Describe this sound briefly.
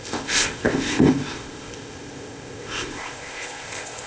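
A plastic tub is set down and slid on a wooden tabletop.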